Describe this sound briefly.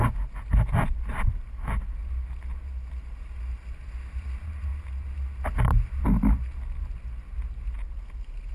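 Sailing kayak under way in choppy water.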